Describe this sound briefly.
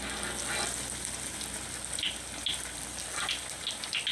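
Battered banana slices deep-frying in hot oil in a wok at medium heat.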